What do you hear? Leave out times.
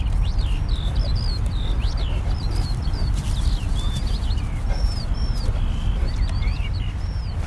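Small songbirds singing: many quick chirps and short slurred whistles repeated over and over, above a steady low rumble.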